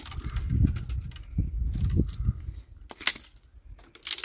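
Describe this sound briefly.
Dry sticks and branches being snapped and broken by hand for firewood: many sharp cracks and crunches at irregular intervals.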